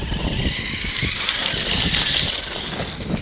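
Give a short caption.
Wind buffeting the microphone, over the high whine and tyre noise of a brushless Traxxas RC monster truck driving across a gravel and shell beach. Its sound swells and fades as it speeds up and slows.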